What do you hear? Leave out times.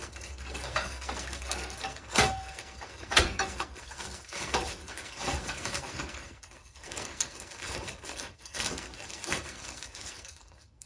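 Scattered rustling and light knocks from handling a plastic-wrapped steel canopy frame on cardboard.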